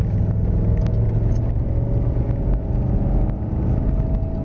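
Engine and tyre noise inside a vehicle's cab while driving on an unpaved road: a steady low rumble with an even engine hum and a few brief clicks.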